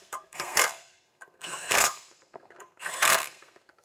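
Ratchet tightening the 10 mm bolts that hold an ARB twin air compressor to its mounting bracket: three short bursts of rapid ratcheting clicks, about a second and a quarter apart.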